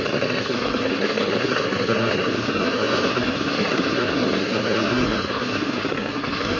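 BMW G650GS motorcycle's single-cylinder engine running at low road speed in slow traffic, a steady throb whose pitch rises and falls gently. Two brief sharp clicks, about half a second in and again near the end.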